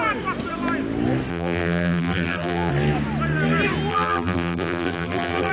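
Several voices calling and shouting over one another, from players and people on the sideline during a rugby league game. A steady low hum sits underneath from about a second in.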